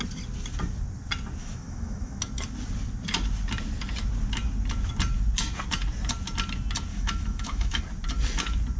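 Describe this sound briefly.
Hand-operated hydraulic shop press being worked slowly to press a new bushing into a control arm.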